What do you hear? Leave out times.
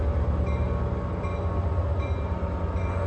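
NJ Transit train at the station: a loud, steady low rumble.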